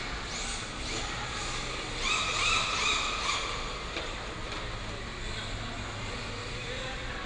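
Electric remote-control cars driving on a polished tile floor, their motors whining up in pitch as they accelerate. The whines come once about half a second in, then several times in quick succession, loudest, as a pack of cars passes close between about one and a half and three and a half seconds in.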